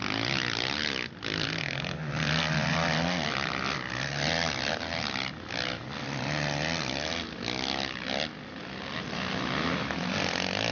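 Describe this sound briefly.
Several racing quad bikes (ATVs) running their engines hard round a dirt track, engine notes rising and falling as they rev and back off.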